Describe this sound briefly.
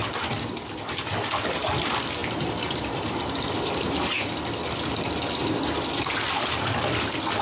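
Bathtub tap running into shallow water, with a kitten's paws slapping and splashing in it at irregular moments.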